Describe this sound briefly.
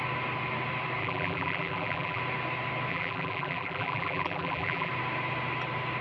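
A steady loud hiss with a constant high whine running through it, masking almost everything else.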